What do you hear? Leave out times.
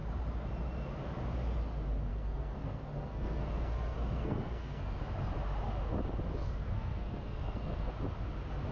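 Steady low vehicle rumble and road traffic noise.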